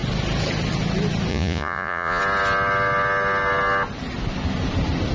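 A vehicle horn sounds one steady blast of about two seconds, starting about two seconds in, over the low rumble of vehicle engines on the ferry deck.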